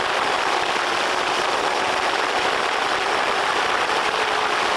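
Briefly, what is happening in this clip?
Quadcopter drone's electric motors and propellers, heard from its on-board camera: a steady whirring hiss with a faint whine whose pitch shifts now and then as the motors change speed.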